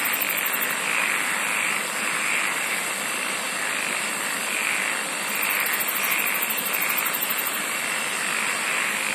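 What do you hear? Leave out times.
Dense, steady chorus of calling insects.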